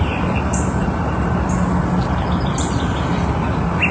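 Small birds chirping faintly every second or so, short high notes and brief falling chirps, over a steady low rumble of background noise.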